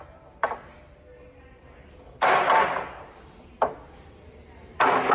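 Wooden lumber boards banging down onto a concrete floor: a light knock, a loud echoing bang about two and a half seconds in, another light knock, then a clatter of several bangs in quick succession near the end.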